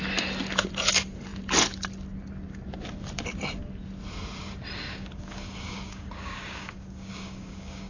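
Scraping and crunching of debris and mangrove mud as a board is shifted off a hiding mud crab and hands reach in to grab it, with two sharp knocks about a second and a half and one and a half seconds in. A steady low hum sits beneath.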